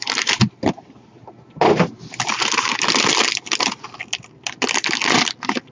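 Foil wrapper of a trading-card pack being torn open and crinkled by hand, in irregular bursts: a short one at the start, a longer one from about two seconds in, and another near the end.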